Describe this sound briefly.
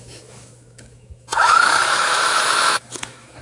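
Plastic toy cars and track clicking and knocking.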